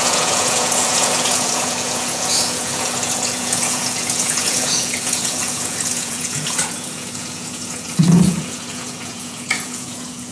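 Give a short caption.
Water poured into a hot pan of fried beef and masala, to braise the meat until tender.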